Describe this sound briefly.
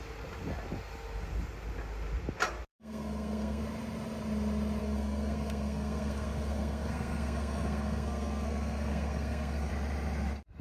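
JCB 205 tracked excavator's diesel engine running under load while it digs, with knocks from the bucket and boom.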